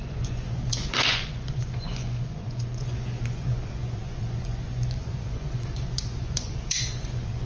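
Sharp clicks and light scraping as the plastic casing is picked and peeled off a laptop CMOS coin-cell battery, the loudest snap about a second in and another near the end. A steady low hum runs underneath.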